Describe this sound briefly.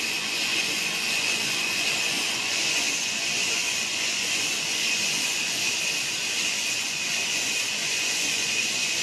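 Large band saw running and cutting wood: a loud, steady hiss with a high whine.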